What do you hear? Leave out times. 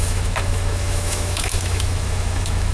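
Irregular keystrokes on a computer keyboard, a few quick key presses at a time with short pauses, over a steady low hum.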